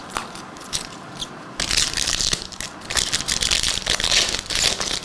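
Foil trading-card pack wrappers being torn open and crinkled by hand: a few small clicks at first, then dense crinkling from about two seconds in.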